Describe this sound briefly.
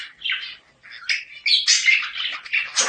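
Budgerigars chattering nonstop with squawks and chirps.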